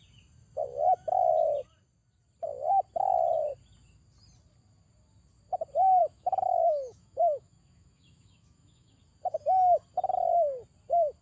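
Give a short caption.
Spotted dove (tekukur) cooing.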